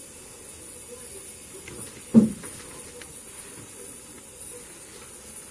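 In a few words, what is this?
room tone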